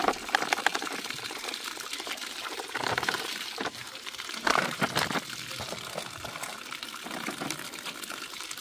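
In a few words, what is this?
running water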